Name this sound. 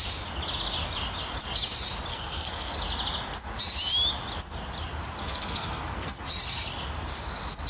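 birds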